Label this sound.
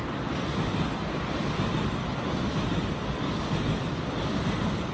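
train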